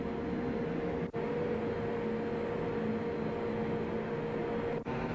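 Steady drone of a ship's machinery with a low, even hum, broken by two very short dropouts, one about a second in and one near the end.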